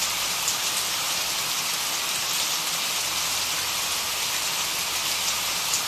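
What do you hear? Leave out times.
Steady rain falling, a recorded rain ambience used as a sleep soundscape, with a few faint drip ticks.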